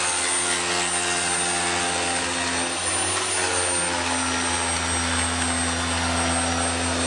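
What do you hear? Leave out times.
Festool TPE-RS 100 carpet remover running continuously, its oscillating blade scraping glued carpet residue off a screed floor. A steady electric-motor hum and buzz whose pitch shifts a little at times as the blade bites into the residue and eases off.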